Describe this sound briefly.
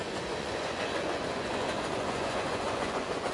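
Freight train cars rolling past, their wheels running on the rails in a steady, unbroken noise.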